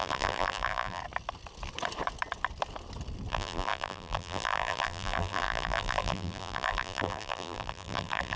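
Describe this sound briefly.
Mountain bike descending a rocky trail: tyres crunching over loose stones and the bike rattling, a dense, uneven clatter of clicks and knocks.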